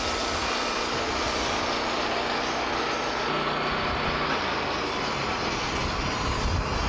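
Wood-Mizer LT15 portable band sawmill running steadily as its head is pushed through a large cedar log, engine and band blade cutting together. The sound cuts off suddenly near the end.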